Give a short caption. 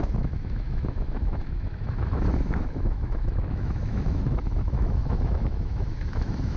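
Wind rumbling over the camera microphone as a Haibike DH 9.0 mountain bike rides a dirt trail, with tyre noise on the dirt and scattered short knocks and rattles from the bike over bumps.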